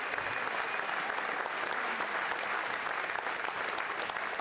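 A large crowd applauding steadily, a dense patter of many hands clapping.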